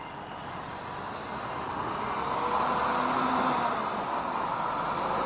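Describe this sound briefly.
Mack CH semi tractor's diesel engine pulling a trailer loaded with a Caterpillar 320D L excavator.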